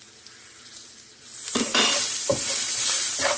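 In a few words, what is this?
frying pan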